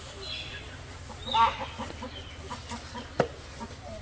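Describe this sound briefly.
Chickens clucking on and off, with several brushing strokes of a grass broom sweeping concrete steps.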